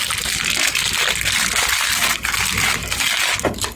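Thin clear plastic packaging bag crinkling and rustling as a small phone-holder clip is worked out of it by hand; the crackling stops just before the end.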